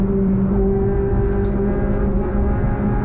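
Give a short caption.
Honda Civic Type R (EP3) race car's 2.0-litre four-cylinder engine heard from inside the cockpit at racing speed, its note climbing through the revs and jumping at gear changes several times, over steady road and wind noise.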